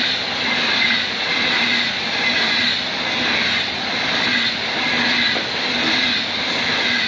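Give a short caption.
ICE high-speed train passing close by at speed.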